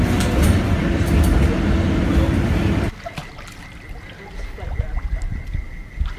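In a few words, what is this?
vehicle interior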